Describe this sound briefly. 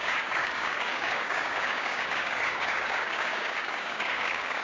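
Crowd of schoolchildren applauding.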